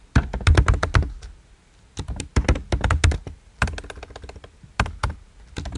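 Typing on a computer keyboard: rapid keystroke clicks in several short bursts with brief pauses between them.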